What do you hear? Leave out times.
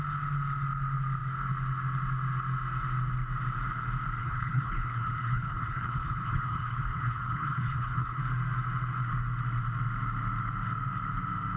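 Engine of the vehicle carrying the camera, running steadily at road speed, its pitch drifting slightly with the throttle, under a constant rush of wind on the camera.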